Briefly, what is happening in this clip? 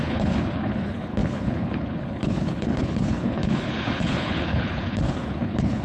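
Fireworks display: aerial shells bursting in rapid, overlapping bangs.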